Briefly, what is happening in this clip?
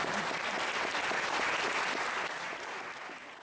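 Theatre audience applauding.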